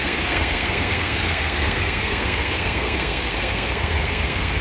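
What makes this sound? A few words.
fountain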